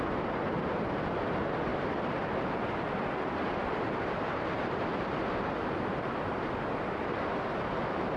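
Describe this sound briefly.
Waves washing onto a sandy beach, an even rush of surf that swells a couple of times, with some wind on the microphone.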